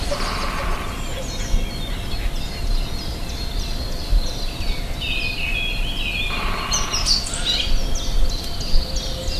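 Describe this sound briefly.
Small birds chirping and calling.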